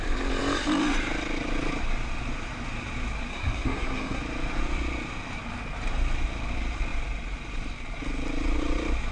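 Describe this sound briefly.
Dirt bike engine running on the trail, its pitch rising and falling as the throttle is opened and closed, with rattle and clatter over the rough ground.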